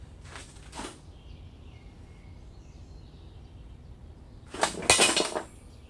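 Steel drive shaft of a Stihl FS90R string trimmer sliding into its drive tube: a short scrape about half a second in, then a louder metallic rattling scrape of under a second near the end.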